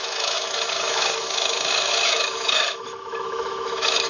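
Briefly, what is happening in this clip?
A wood lathe hums steadily while a flat steel scraper is held against the spinning wooden box blank, making a continuous rasping scrape.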